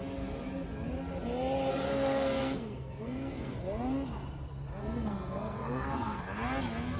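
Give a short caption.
Snowmobile engines revving up and down again and again as the sleds are worked through deep powder.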